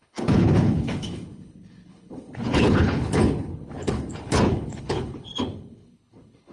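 Metal bangs and clanks from a pickup truck's bed and steel cage rack as a man climbs up into the bed and moves about. There is a heavy bang about half a second in, then a cluster of several more bangs and rattles over the next few seconds, each ringing briefly.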